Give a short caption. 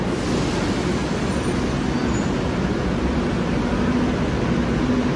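Madrid Metro trains running through an underground station: a steady rumble of wheels on rail with a low motor hum.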